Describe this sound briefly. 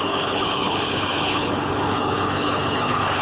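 New Holland Fiat 640 tractor's diesel engine running steadily, driving a wheat thresher through its PTO shaft, with the thresher's machinery running along with it.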